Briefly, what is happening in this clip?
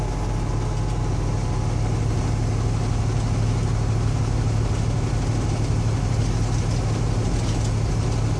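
Inside the cab of a large vehicle cruising on the highway: a steady low engine hum under constant road and wind noise.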